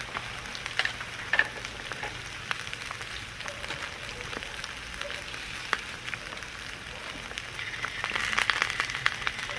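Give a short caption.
Sliced onions and meat sizzling on hot stones in a cast-iron cauldron: a steady frying hiss dotted with frequent sharp crackles.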